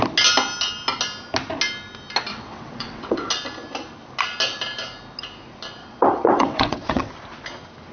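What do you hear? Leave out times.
Irregular bursts of crinkling and clicking from packaging being handled by hand, with quiet gaps between them.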